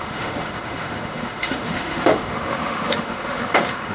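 Steady wind and road noise on the microphone of a moving motorcycle, an even hiss, with two short knocks about a second and a half apart, a little past halfway through.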